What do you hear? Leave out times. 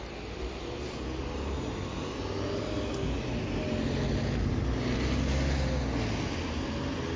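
Road traffic passing a level crossing.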